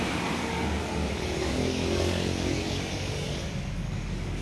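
Steady low hum of a vehicle engine running.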